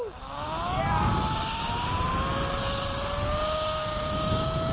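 Zip-line trolley pulleys running along a steel cable: a whine that rises in pitch over the first couple of seconds as the rider gathers speed, then holds steady. Wind rushes on the microphone throughout.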